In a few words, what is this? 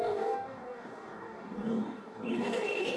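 crowd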